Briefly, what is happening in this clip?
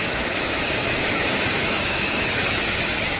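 F-35 fighter's single turbofan jet engine running: a loud, steady rushing hiss with a high whine.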